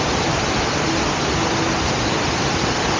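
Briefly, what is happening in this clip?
Steady rush of the Benang Kelambu waterfall, water spilling in many thin cascades down a mossy rock face and onto the rocks below.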